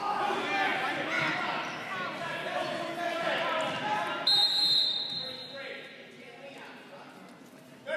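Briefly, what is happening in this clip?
A basketball bouncing and players moving on a hardwood gym floor, with spectators' shouts echoing through the hall.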